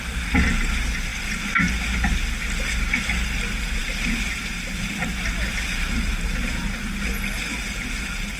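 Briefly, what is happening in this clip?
Water rushing along the hull of a sailboat under sail through choppy water, with a steady low wind rumble on the microphone.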